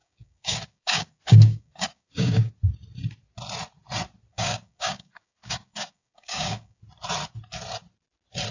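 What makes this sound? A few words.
scraping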